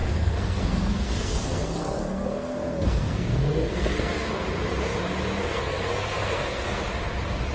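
Mercedes-Benz car engine accelerating hard, its note rising in pitch several times over a loud exhaust roar. It cuts in abruptly.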